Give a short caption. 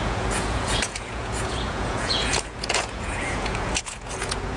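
A corvid gives five harsh calls in quick succession. Scattered sharp clicks and knocks follow later, over a steady background hiss.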